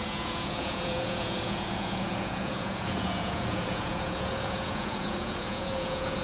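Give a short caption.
Diesel engine of a JCB earthmover running with a steady hum.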